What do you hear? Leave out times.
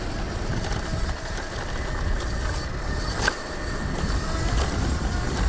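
Upgraded Razor electric dirt bike being ridden, its motor whine rising and falling under heavy wind rumble on the microphone. A few sharp knocks from bumps in the track come through.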